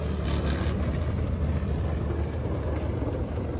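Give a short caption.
Heavy tracked armoured vehicles, tanks and a BMP-2, running their engines as they drive across a pontoon bridge. The sound is a steady, loud low-pitched drive noise that changes abruptly several times where different clips are spliced together.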